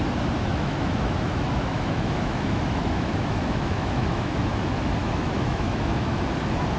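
Steady, loud rush of a wide waterfall and its rapids, water pouring over rock cascades.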